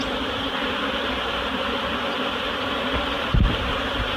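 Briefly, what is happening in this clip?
Steady buzzing of many honeybees flying around their hives, the colonies active on a mild winter day.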